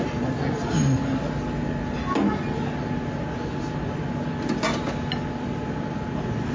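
Three sharp clinks and knocks of utensils against crockery, just after the start, about two seconds in and about four and a half seconds in, over a steady hum of kitchen equipment.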